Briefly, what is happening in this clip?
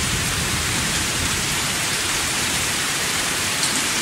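Steady rain falling.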